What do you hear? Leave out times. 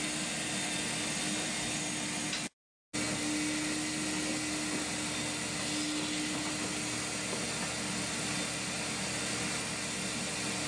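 Portable on-site drapery dry-cleaning machine running steadily as its hose-fed hand tool works along the draperies: an even, vacuum-like hiss over a steady hum.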